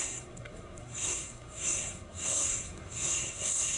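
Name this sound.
electric motor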